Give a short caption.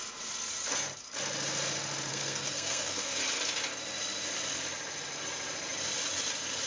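A Korpro coring cutter on a One Way coring system cutting into a spinning bowl blank on a wood lathe: a loud, rough cutting noise as ribbons of chips stream off, with the lathe's steady hum underneath.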